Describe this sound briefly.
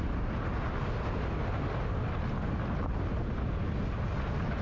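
Enduro motorcycle riding along a trail: the engine running steadily under heavy wind noise on the microphone.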